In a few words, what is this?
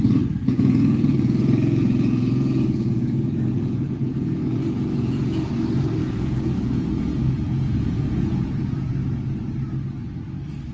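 machine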